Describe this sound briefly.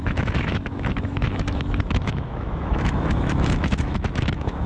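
Motorcycle engine running steadily under way, with wind on the microphone and frequent small clicks and knocks.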